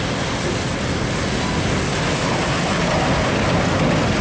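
Steady hiss of heavy rain and wet road spray as a UD Quester truck towing a trailer drives past, its diesel engine running low underneath.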